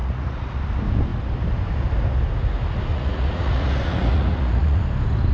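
Steady low rumble of a car driving, tyre and wind noise on the microphone, with a brief swell of rushing noise about three and a half seconds in.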